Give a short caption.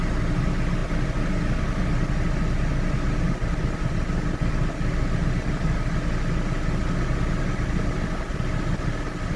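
Tractor engine idling steadily, heard from inside the cab.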